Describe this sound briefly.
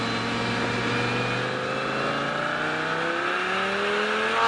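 Lamborghini Gallardo Spyder's V10, heard from the open cabin, accelerating gently with its pitch climbing slowly.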